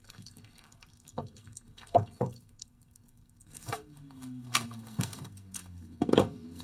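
Hands squishing chicken pieces through a thick yogurt marinade in a glass bowl, giving a few wet squelches. About three and a half seconds in, cling film is pulled off its roll and crinkled over the bowl, with a run of crackling clicks.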